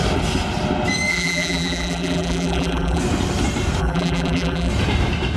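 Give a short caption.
Freight train of empty gondola wagons and container flatcars rolling past, a rhythmic clatter of wheels over rail joints over a steady rumble.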